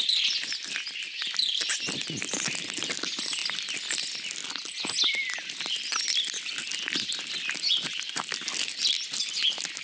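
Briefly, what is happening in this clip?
Recorded birdsong: many small birds chirping and twittering in a dense, continuous chorus, with scattered light clicks.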